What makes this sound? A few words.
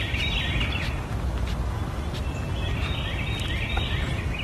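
bird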